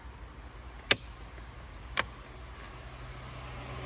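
Two sharp plastic clicks about a second apart as a carbon-fibre cap is pressed onto a car's wing mirror housing, its clips being lined up. Under them is a low rumble of traffic, and a passing vehicle's hum starts to build near the end.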